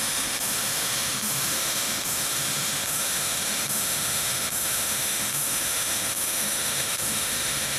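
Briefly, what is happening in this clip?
CO2 laser cutting machine running as it cuts a pattern into 0.3 mm brass sheet: a steady, even hiss.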